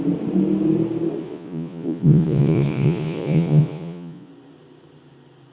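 A low rumble with a steady hum, swelling a little in the middle and then fading away about four seconds in.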